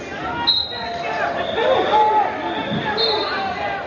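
Spectators' voices calling out and talking in an echoing gymnasium during a wrestling bout. Two short, shrill high tones cut through, one just under a second in and one about two and a half seconds later.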